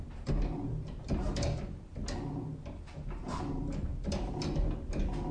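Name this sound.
steering shaft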